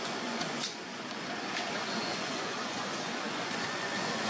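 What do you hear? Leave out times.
Steady rushing background noise that slowly grows louder.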